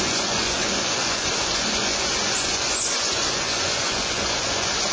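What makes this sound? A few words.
squirrel monkey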